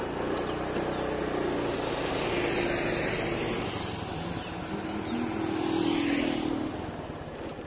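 A motor vehicle running on a road: a low engine hum under a steady rush of wind and tyre noise, swelling twice, about three seconds and six seconds in.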